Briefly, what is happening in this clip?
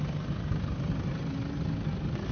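Nissan pickup's engine running at low speed, labouring as the truck crawls over dirt mounds.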